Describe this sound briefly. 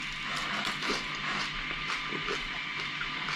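A person chewing crispy fried bleak (small fried river fish).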